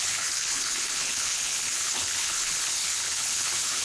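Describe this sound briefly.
Small whole spice-coated fish frying in oil in a pan over heat kept a little below medium: a steady high sizzle, with a few sharp taps and scrapes of a metal spatula as the fish are turned over.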